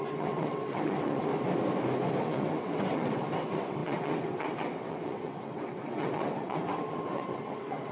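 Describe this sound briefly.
Running sound inside a JR Kyushu 303 series electric train's motor car at speed: a steady traction-motor whine over a wheel-on-rail rumble, with bursts of clicks from the wheels over rail joints.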